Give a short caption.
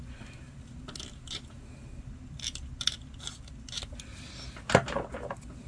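Hobby knife blade scraping and nicking at a small plastic miniature part, a string of light scratchy clicks.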